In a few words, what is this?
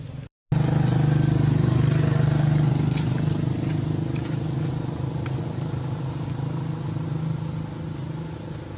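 engine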